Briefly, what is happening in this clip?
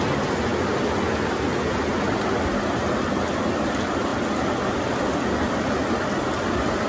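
Heavy rain falling steadily, an even hiss of downpour on the ground and roof.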